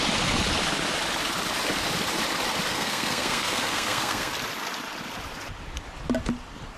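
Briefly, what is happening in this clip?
Spring water rushing and splashing close to the microphone.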